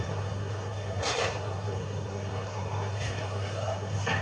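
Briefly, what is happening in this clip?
Beko front-loading washing machine running with a steady low hum, broken by a few sharp clinks and knocks.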